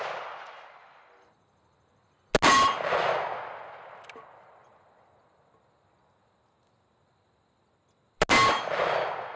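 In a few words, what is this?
gunshot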